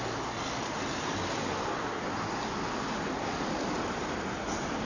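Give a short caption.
Steady road traffic on a busy street: cars and vans passing with engine and tyre noise, engine pitches rising and falling now and then as vehicles pull away.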